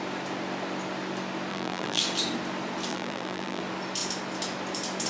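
Steady machine hum with a few short, sharp clicks and taps on top, most of them bunched together from about four seconds in.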